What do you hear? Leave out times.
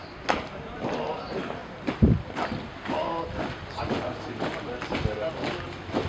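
Footsteps of a column of soldiers in boots marching on hard pavement, many footfalls overlapping, with voices over them.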